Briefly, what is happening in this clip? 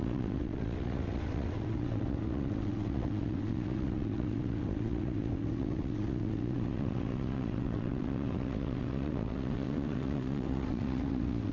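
Harley-Davidson V-twin motorcycle engine running steadily at highway cruising speed, heard from on the bike under heavy wind and road noise.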